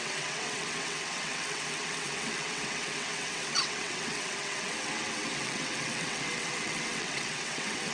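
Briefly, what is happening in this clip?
Steady rushing noise of an off-road vehicle driving on a desert track, heard from inside the cabin.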